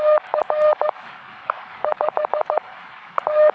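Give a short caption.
Morse code (CW) tones from a truSDX QRP transceiver.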